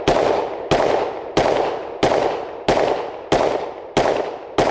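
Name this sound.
pistol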